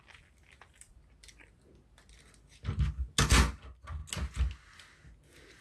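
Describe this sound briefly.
Paper and sticky tape being handled as a red paper band is taped into a ring: quiet rustles and small crackles of paper and tape.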